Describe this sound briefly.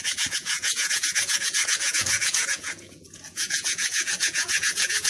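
Onion being grated on a hand grater: quick, even rasping strokes of the vegetable against the grater's teeth.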